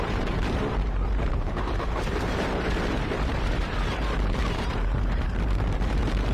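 Wooden roller coaster train (Minebuster) running at speed: a steady rattle and rumble of the wheels on the wooden track, with heavy wind buffeting the microphone.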